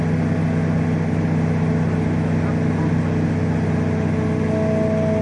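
A crane or boom engine running steadily. A higher steady whine joins about four to five seconds in, as the hoist lifts the concrete panel.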